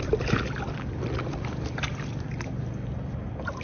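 Lake shallows softly sloshing and splashing as hands reach into the water, with a few small splashes near the end as a stone is lifted out.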